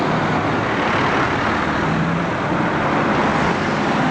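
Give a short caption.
Buses and road traffic running past, diesel engines humming at changing pitch over a steady roadway noise, with a few brief sharp sounds at intervals.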